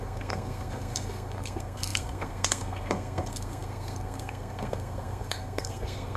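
Close-miked chewing of soft cream cake, with scattered small clicks of metal spoons against clear plastic dessert cups.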